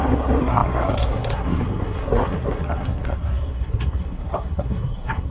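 Scooter engine idling with a low, steady rumble, with a few light clicks and knocks.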